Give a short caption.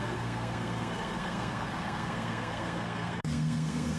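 Steady, loud running noise of a train.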